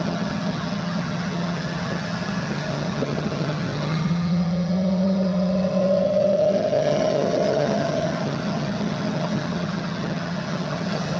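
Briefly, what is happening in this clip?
2017 BMW S1000XR inline-four engine heard onboard while riding, with wind noise.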